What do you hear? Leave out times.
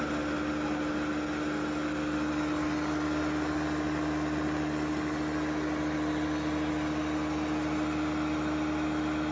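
Ninja Professional Plus 1400-watt blender running its Auto-iQ Ice Crush program on a full pitcher of ice.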